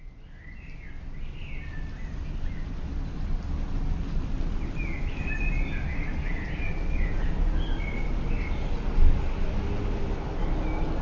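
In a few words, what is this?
rain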